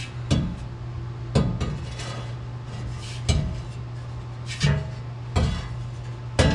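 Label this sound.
exhaust pipe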